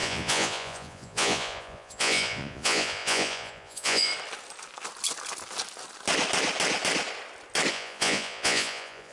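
Pistol firing a fast, irregular string of well over a dozen shots, many in quick pairs, each with a short echo; the firing stops near the end.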